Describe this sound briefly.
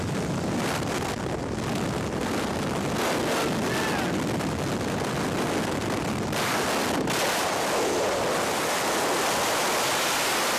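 Wind rushing over a helmet-mounted camera's microphone in a skydive. It is gusty at the open aircraft door.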